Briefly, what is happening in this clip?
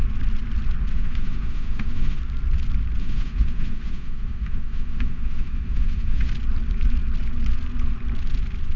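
Steady low wind noise on the camera microphone, mixed with bicycle riding noise on city streets, with scattered faint ticks and clicks.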